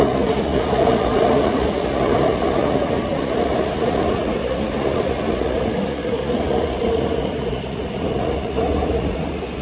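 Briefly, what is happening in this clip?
Seoul Subway Line 2 electric train pulling into the station.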